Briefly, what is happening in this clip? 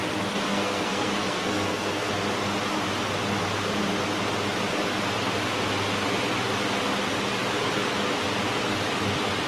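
A steady, even hiss with a low hum beneath it; no distinct calls, knocks or other single sounds stand out.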